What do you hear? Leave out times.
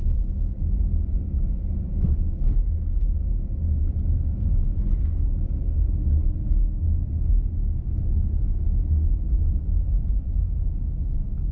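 Car driving at low speed: a steady low rumble of engine and road noise.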